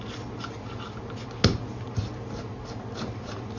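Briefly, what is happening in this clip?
Steel 5C collet block being handled on a cutting mat: small clicks and scrapes as the collet nut is turned and the stock seated.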